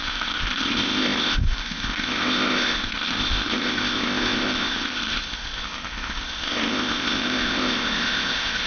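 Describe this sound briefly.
Husqvarna TE450 four-stroke single-cylinder dirt bike engine revving up and down while being ridden.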